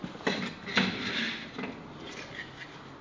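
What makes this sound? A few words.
kindling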